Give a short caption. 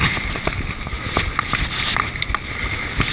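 Giant Trance full-suspension mountain bike rolling over a rough grass-and-dirt trail: a steady rumble of tyres on the ground with frequent sharp rattles and clacks from the bike over the bumps.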